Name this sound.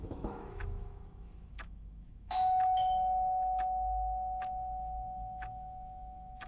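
doorbell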